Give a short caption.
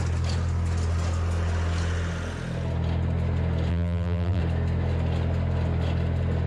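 Massey Ferguson 245 tractor engine running steadily under load while pulling a working Massey Ferguson square baler through hay.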